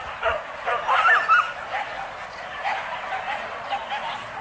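Several pig-hunting dogs barking and yelping in short repeated calls, with a higher, wavering yelp about a second in.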